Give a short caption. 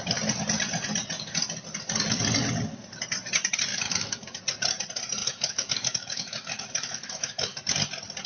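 Boss Hoss V8 motorcycle engine being started and run, a rough mechanical sound that surges and drops several times with short lulls in between.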